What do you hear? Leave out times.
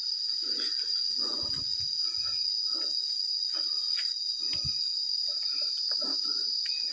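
A steady, shrill drone of insects fills the forest throughout. Beneath it come irregular low thumps and rustles of footsteps along a dirt path, with small chirps scattered through.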